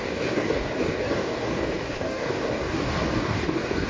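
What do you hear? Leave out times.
Heavy surf from a storm swell breaking onto a sand beach.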